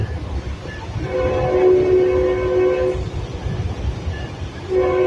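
Metrolink train's horn sounding two long blasts, a chord of several steady tones, the second starting near the end, over the low rumble of the moving train.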